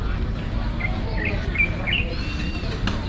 birds sound, In the Park, Traffic sound
Taoyuan City, Taiwan, 10 July 2017